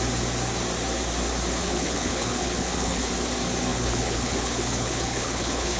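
Steady hum and hiss of a Nakamura-Tome WT-300 CNC turning/milling center running while its lower turret is jogged along the X axis.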